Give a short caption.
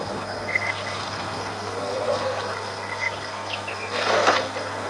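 Bushveld soundscape: several birds calling with short, sharp down-slurred notes and chirps scattered throughout, over a high, evenly pulsing insect trill and a steady low hum.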